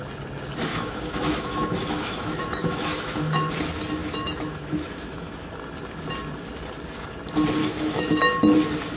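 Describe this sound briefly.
Gloved hands tossing ramen-seasoning-coated jjondeugi snack strips in a glass bowl: a steady rustling and crackling of gloves and chewy strips, with light taps on the glass, louder in several short spells.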